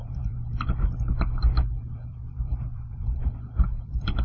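Scattered clicks of a computer mouse and keyboard, a quick run of them in the first two seconds and a few more near the end, over a steady low hum.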